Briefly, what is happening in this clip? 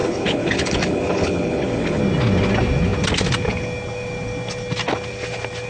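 Scattered light clicks and small metallic rattles from hands handling the opened mechanism of a Singer Simple sewing machine, over a faint steady hum.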